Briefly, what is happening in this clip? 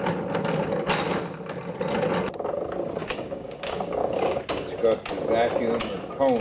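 Antique hand-cranked washing machines being run, their brass gears and mechanism clattering with a continuous, rapid, irregular clicking and rattling.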